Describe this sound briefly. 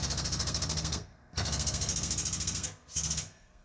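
Workshop press pump working in a fast, even pulsing rhythm, in several runs with short pauses, as the ram presses a rubber bushing into a rear suspension arm.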